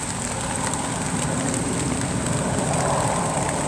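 Steady outdoor background noise, an even hiss with faint scattered clicks and no clear single source.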